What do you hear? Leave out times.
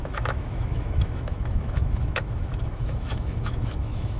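Scattered light clicks and plastic knocks as a car's air box is pushed into place and its hose clamps are tightened with a screwdriver, over a steady low rumble.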